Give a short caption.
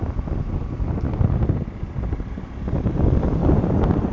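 Wind rushing over the microphone of a moving motorcycle, with the bike's running noise underneath.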